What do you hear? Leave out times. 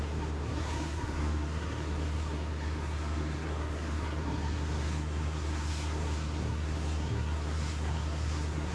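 A dive boat's engines running steadily at cruising speed, a deep even drone with a thin steady whine above it, mixed with the rush of the churning wake behind the stern.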